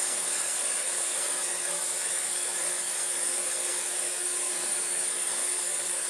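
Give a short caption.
Steady, loud whooshing hiss with a faint low hum underneath: the ventilation fans and machinery of a car ferry's enclosed vehicle deck.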